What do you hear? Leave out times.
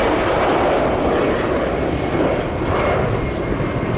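Airbus A320's jet engines at takeoff thrust.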